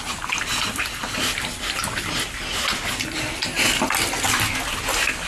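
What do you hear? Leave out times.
A pig drinking from a metal nipple drinker: faint, irregular clicking and slurping as its mouth works the nipple, with water spattering, and a few louder clicks among them.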